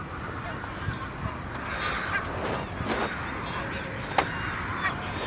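A large flock of geese honking together as a steady chatter of many calls, with a few louder single calls standing out about two and a half and four seconds in.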